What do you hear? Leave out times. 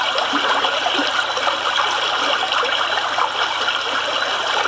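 River water running steadily, an even, unbroken rush of flowing water.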